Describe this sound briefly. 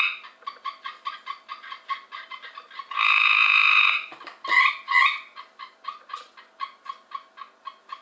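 Cope's gray tree frogs calling.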